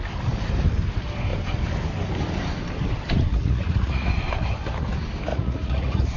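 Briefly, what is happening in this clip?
Wind buffeting the camera microphone in a steady low rumble, with surf washing against the jetty rocks.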